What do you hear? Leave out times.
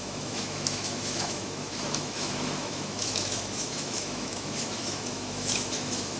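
Small hand scissors snipping through craft paper as a circle is cut out, the paper faintly crinkling between cuts, over a steady low hum.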